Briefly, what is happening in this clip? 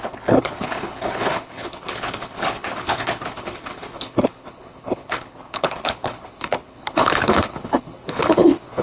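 Snack packaging crinkling and rustling, with scattered light clicks and crackles that grow denser and louder.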